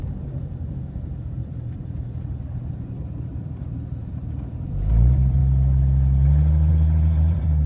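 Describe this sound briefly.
1982 Ford F-150's 300 cubic inch (4.9 L) inline-six running under load while driving, heard from inside the cab through what is left of a largely rotted-off exhaust. A steady low drone.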